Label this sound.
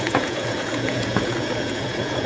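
frying egg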